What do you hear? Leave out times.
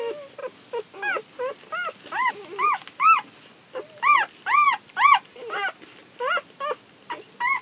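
Newborn rough collie puppies squeaking and whimpering as they nurse.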